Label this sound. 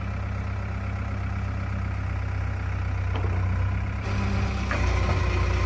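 diesel engine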